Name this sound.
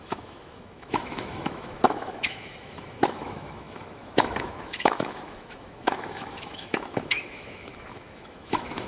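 impacts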